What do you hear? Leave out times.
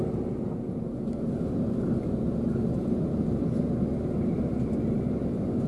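Steady low drone of a coach's engine and running noise, heard from inside the passenger cabin.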